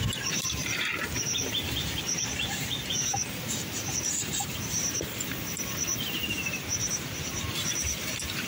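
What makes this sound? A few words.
insect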